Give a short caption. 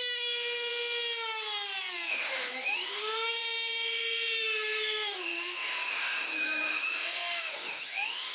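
Small handheld rotary tool with a cut-off disc cutting into the plastic housing of a refrigerator water filter along its seam.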